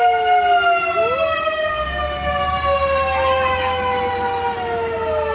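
Several fire-truck sirens wailing at once, their overlapping tones gliding slowly down and then snapping back up at different moments.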